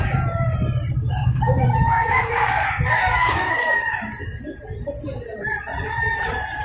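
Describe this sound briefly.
Roosters crowing over and over, several calls overlapping.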